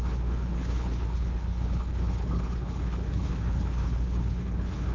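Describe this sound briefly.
A boat's engine running steadily under way, a constant low hum, with wind and rushing water over it.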